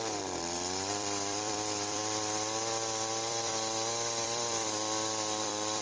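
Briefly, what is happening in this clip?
Chainsaw ripping a log lengthwise into planks.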